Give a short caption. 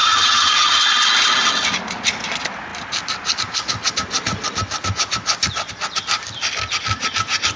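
A rotary tool with a small burr whines steadily as it grinds the aluminium engine case and its filler.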